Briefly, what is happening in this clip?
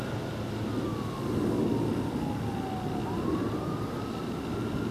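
A siren wailing.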